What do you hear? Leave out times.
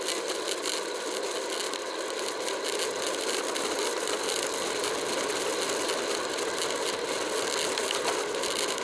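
Steady rush of wind and road noise on a camera riding on a road bike at racing speed, with a constant small rattle and clicking of the camera and its mount from the road vibration.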